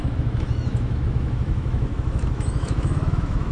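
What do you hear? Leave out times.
Steady low rumble of a vehicle in motion, with a few faint, short high-pitched chirps.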